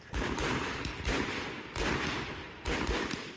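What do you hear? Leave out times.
Fireworks going off in quick volleys.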